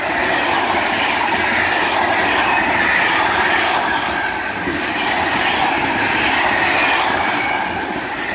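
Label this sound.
freight train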